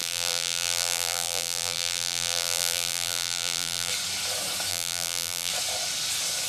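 Beef chunks and ginger-garlic paste frying in hot ghee in a pot, a steady sizzle, while a spatula stirs them: the meat being seared (bhuna) at the start of cooking.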